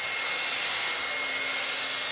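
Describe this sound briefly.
Handheld hair dryer blowing with a steady whine.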